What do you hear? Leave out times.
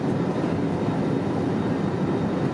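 Steady in-flight cabin noise of an Airbus A321neoLR at cruise speed: an even rush of airflow and engine drone, heaviest in the low end, with a faint steady hum.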